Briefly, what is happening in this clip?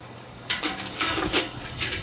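Metal parts of a Barrel House 14-inch barrel cooker being handled.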